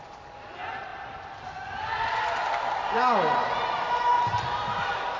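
Indoor sports-hall crowd noise building up, with a short voice call in the middle. Near the end comes a single sharp knock of the sepak takraw ball being kicked for the serve.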